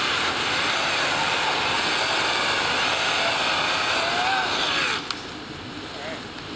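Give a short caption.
Gas chainsaw cutting through a downed tree trunk, revving in loud bursts.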